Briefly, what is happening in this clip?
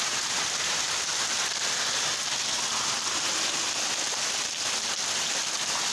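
Heavy rain pouring steadily, a dense, even hiss of falling drops.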